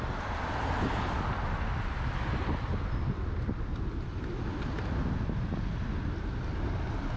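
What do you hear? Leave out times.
Road traffic noise heard while riding along a road, with wind rumbling on the microphone; the hiss swells and fades several times as vehicles pass.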